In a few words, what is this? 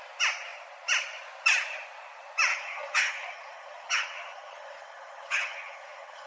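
jackdaw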